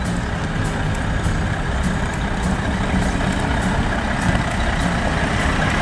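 Heavy diesel engines running steadily, from a wheeled excavator and the dump truck it is loading.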